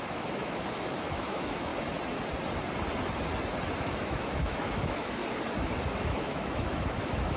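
Small waves lapping and washing in over a shallow shore: a steady, even wash of sea. A couple of brief low thumps stand out near the middle.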